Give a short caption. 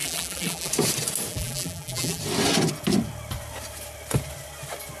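Upholstered bench cushions and plywood bed panels being shifted by hand: rubbing and scraping of fabric on wood, with several knocks.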